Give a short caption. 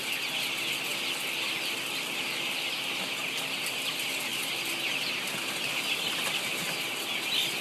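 A large flock of young chicks peeping and cheeping nonstop, many high calls overlapping into a constant chorus. A faint steady hum sits beneath it.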